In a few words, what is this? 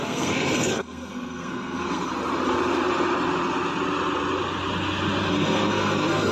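bus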